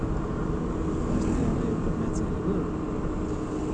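Steady engine and road noise of a Hero two-wheeler being ridden along a road, with wind rushing over the microphone.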